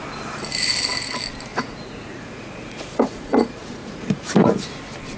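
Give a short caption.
Black peppercorns being crushed and ground with a hand stone on a flat stone slab: a few separate stone knocks first.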